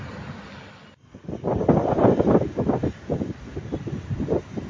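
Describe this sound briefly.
Highway traffic going past.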